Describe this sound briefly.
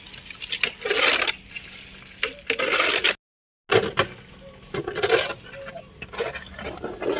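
A water buffalo drinking from a plastic tub, with repeated slurps and splashes of water.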